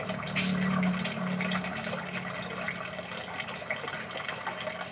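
Water running and splashing while freshly caught fish are cleaned, over a steady low hum.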